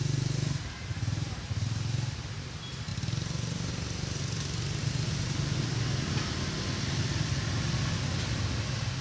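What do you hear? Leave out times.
Low, steady rumble of a motor engine running, with a high hiss above it.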